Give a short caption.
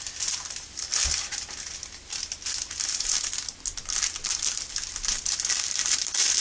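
Small plastic bags of diamond-painting drills crinkling as they are handled.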